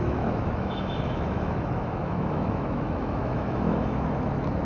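Street traffic at an intersection heard from a motor scooter: a steady low rumble of engines running and cars moving. A brief faint high beep about a second in.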